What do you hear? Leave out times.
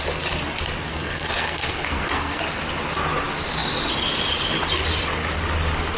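Wind buffeting the microphone in an uneven low rumble, over the steady rush of a shallow river running over stones, with a few handling clicks early on.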